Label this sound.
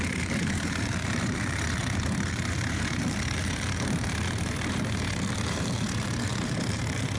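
packing machine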